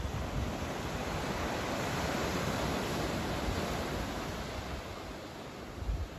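Ocean surf washing onto the beach below, a steady rush that swells through the middle and eases off. Wind buffets the microphone in low thumps near the end.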